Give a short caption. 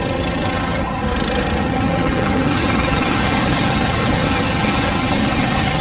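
Go-kart engines running steadily as karts drive round the track.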